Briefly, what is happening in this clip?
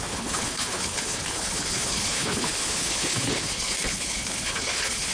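Ham slices, a meat patty, a split hot dog and a fried egg sizzling steadily on a flat-top griddle.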